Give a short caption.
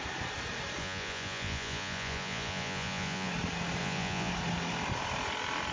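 CNC metal spinning machine running, its spindle turning a metal blank while the forming roller presses it into a tapered cone.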